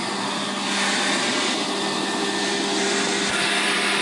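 Handheld electric leaf blower running steadily, blowing air into a charcoal grill to fan the coals. The motor gives a steady whooshing rush with a hum under it, and it gets louder about a second in and again near the end.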